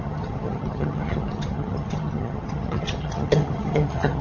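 Close-up eating sounds: small scattered mouth clicks and smacks of chewing. Near the end come a few louder clicks, from a spoon tapping a ceramic bowl of chana.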